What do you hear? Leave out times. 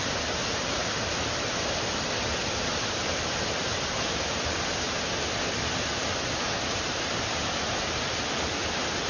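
A waterfall dropping straight down a cliff.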